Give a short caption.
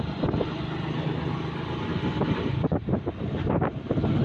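Wind buffeting the microphone on a moving motor scooter, in irregular gusts, with the scooter's engine running under it as a low hum.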